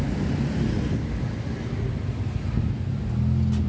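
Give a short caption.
Street traffic: vehicle engines running past with a constant low rumble.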